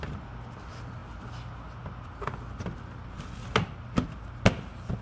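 Plastic fog-light grille being pressed into a car's front bumper: about half a dozen sharp clicks and snaps as its tabs seat, the loudest near the end, over a steady low hum.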